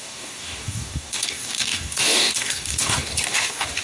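Baby splashing the water of a shallow inflatable paddling pool: a quick, irregular run of small splashes starting about a second in.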